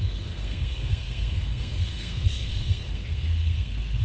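Rider's-eye sound aboard a Maxi Dance fairground ride in motion: a fluttering low rumble with a steady hiss above it.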